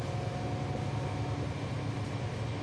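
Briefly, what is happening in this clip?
Cummins ISL9 diesel engine of a 2012 NABI 416.15 transit bus running as the bus drives, heard from inside the cabin.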